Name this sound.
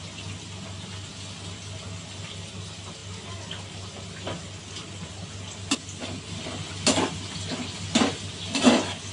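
stir-frying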